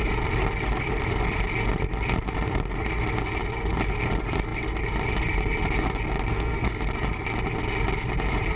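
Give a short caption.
TEM2 diesel shunting locomotive under way, its diesel engine running with a loud, steady drone that does not change.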